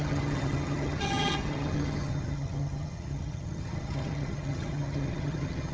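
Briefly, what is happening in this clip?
Street traffic with a steady low engine rumble.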